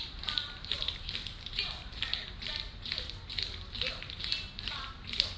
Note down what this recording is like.
in the Park, Many old people gathered, Do aerobics, Beat the foot